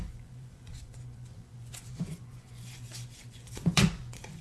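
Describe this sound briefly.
Stack of 2016-17 Panini Excalibur basketball cards being sorted by hand, each card slid off the stack with a short papery swish.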